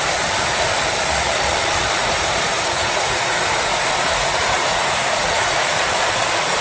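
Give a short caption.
Sawmill machinery running steadily with a loud hissing mechanical noise.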